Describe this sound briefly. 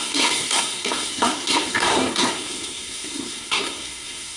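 A metal spoon scrapes and knocks against a metal kadai, stirring onions and green chilli as they fry in ghee, over a steady sizzle.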